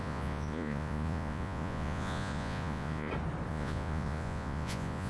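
Steady low rumble of road traffic, with a few brief faint sounds about half a second in and near the middle.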